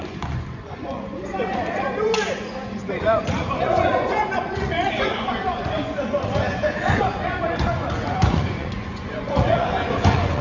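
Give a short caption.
A basketball bouncing on a hardwood gym floor during play, with a few sharper thumps scattered through, under indistinct players' voices talking and calling out.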